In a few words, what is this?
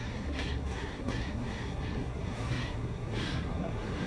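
breathing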